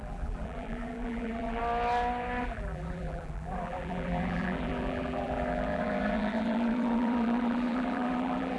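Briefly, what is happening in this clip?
Toyota Celica RA40 rally car's 18R four-cylinder engine driven hard. It climbs in pitch and drops back sharply again and again as it shifts gear and lifts off, with a low rumble underneath.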